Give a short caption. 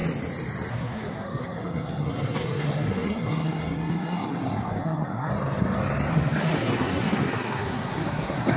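Steady outdoor vehicle noise with a truck engine running.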